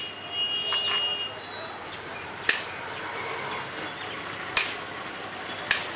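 A metal slotted spoon working through biryani rice in a large aluminium pot, knocking sharply against the pot four times at uneven intervals, over steady street noise.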